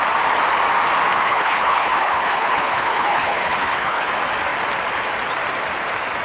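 Crowd applause and cheering, a steady wash of clapping noise that swells in at the start and slowly fades.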